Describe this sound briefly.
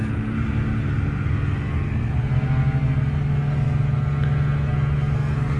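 A steady low mechanical hum, like a motor or engine running at a constant speed.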